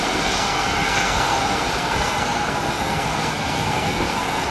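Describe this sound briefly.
Airbus A320-214 airliner's CFM56 jet engines running at low taxi power as it rolls past, with a steady whine.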